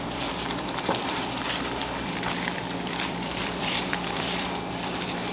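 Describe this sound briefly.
Baking paper being peeled off sheets of sponge cake and handled, with scattered crinkles and crackles, over a steady hum of kitchen machinery.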